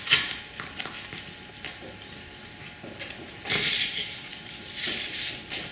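Crepe-paper flowers on wire stems being handled and pushed into floral foam: light rustling and scraping with a few short clicks, the loudest rustle about three and a half seconds in.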